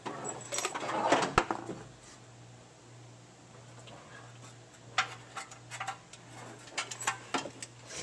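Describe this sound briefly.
Scattered sharp metallic clinks and light rattles, in two bunches, over a faint steady hum.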